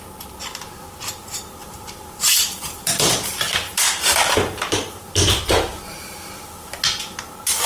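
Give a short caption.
Small clicks and scrapes of a screwdriver poked through a Philips hair dryer's front grille.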